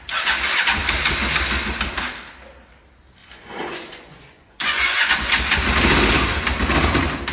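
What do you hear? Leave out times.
Honda CBF500 parallel-twin motorcycle engine being cranked cold after winter storage, with the choke on and a little throttle.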